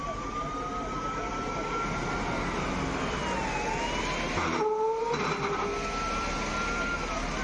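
Emergency siren wailing, its pitch sliding slowly down and then back up about every four to five seconds, with a second, faster warbling tone beneath it. A diesel engine runs underneath, fitting the JCB backhoe loader passing close by.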